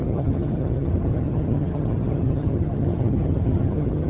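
Motorcycle engine, likely a Honda Hornet 2.0's single-cylinder, running steadily as the bike rides over a rough stony track, with a steady rushing noise over it.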